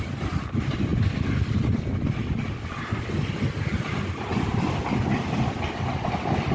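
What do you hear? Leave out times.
Intermodal container freight train's wagons rolling past on the line, a steady rolling noise throughout.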